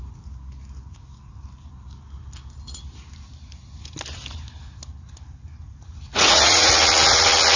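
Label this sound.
hammer drill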